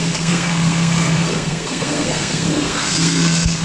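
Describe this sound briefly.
Industrial sewing machines running in a large workshop: a steady motor hum that starts and stops in stretches as seams are sewn, over general machine-room noise.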